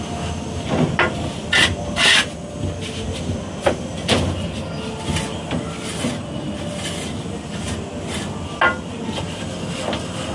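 Hand plastering tool scraping and rubbing fresh cement plaster on a concrete ceiling during finishing, in a few short, irregular strokes. The sharpest come about one and a half seconds in and near the end.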